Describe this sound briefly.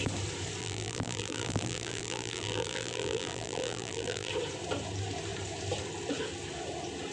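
Shallots and garlic sizzling quietly in hot oil in a wok while being stirred with a spatula, sautéed until fragrant.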